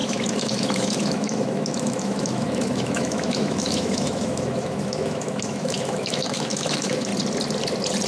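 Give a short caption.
Steady rush of water from a salon shampoo-basin tap, with scattered small clicks and handling sounds.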